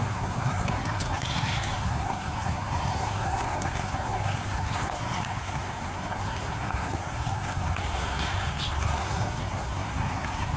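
Wood fire burning inside a small steel tent stove, heard as a faint steady rush with scattered small crackles; it is the stove's first burn, cooking off its paint.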